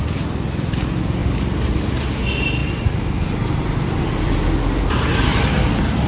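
Street traffic noise: a steady rumble of passing cars and their engines, with a short high beep about two seconds in. The noise grows louder from about four and a half seconds in as a vehicle draws near.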